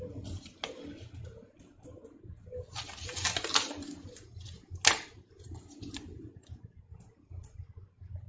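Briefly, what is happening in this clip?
Plastic-foil candy sachet crinkling and crackling as it is handled and turned over in the hands.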